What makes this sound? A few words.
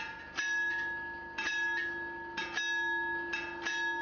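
crossing bell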